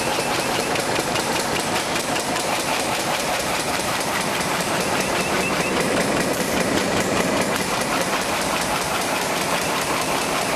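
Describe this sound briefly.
High-speed side sealing bag-making machine running: a rapid, steady clatter from its repeating seal-and-cut cycle as plastic bags are fed out onto the conveyor.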